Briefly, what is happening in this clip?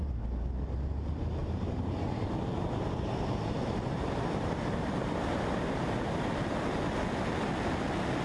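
2009 Chevrolet Cobalt SS's turbocharged 2.0-litre four-cylinder accelerating hard in a roll race.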